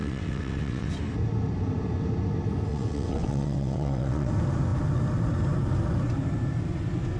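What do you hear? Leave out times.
Gas furnace starting up.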